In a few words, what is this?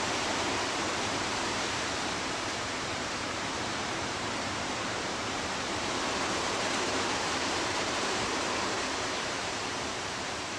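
rain and wind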